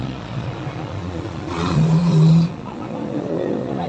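Road traffic going past close by, with one vehicle louder for about a second midway, a steady low hum over a hiss of tyres and engine.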